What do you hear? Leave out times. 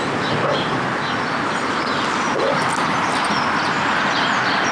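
Outdoor birdsong: many small birds chirping over a steady background hiss.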